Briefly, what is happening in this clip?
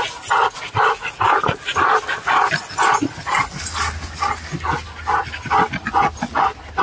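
An American bully dog panting hard and fast in an even rhythm.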